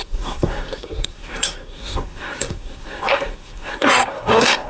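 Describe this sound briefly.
Hex key and steel bolts on the metal mounting plate of a CNC router spindle: irregular metallic clicks, clinks and scrapes as the bolts are fitted and turned and the parts are handled.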